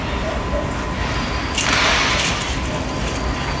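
A hand spreading and levelling loose soil and leaf-compost mix in a drum planter: a faint rustle that swells for about a second around two seconds in.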